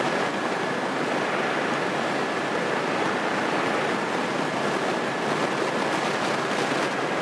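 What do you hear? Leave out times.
Cabin noise of a Grumman light aircraft's piston engine idling on the ground, heard as a steady rushing noise with a faint high whine held throughout.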